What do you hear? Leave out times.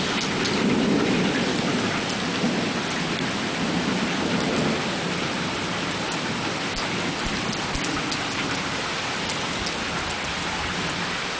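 Steady, heavy rain with rolling thunder that rumbles low in several swells.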